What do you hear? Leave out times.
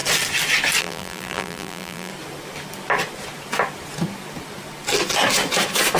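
Kitchen knife slicing a leek into half-slices on a wooden cutting board: several runs of quick cuts, the blade tapping the board with each stroke, with short pauses between the runs.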